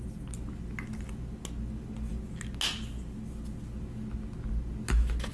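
Light plastic clicks of a pen being handled, with one sharp snap about two and a half seconds in as its cap is pushed on, and a duller knock near the end.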